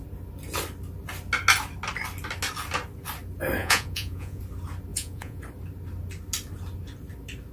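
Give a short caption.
Spoons and chopsticks clicking against soup pots and bowls while two people eat hot beef rib soup, with a few slurps and chewing sounds, over a steady low hum.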